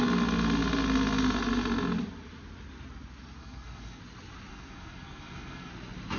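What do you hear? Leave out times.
Heavy diesel tractor-trailer engines running loud and low as the trucks pull through.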